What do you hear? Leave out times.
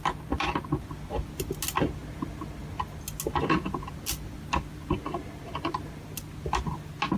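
Irregular clicks and knocks of hard 3D-printed plastic parts and steel pliers being handled on a workbench, some sharp taps louder than the rest, over a faint steady hum.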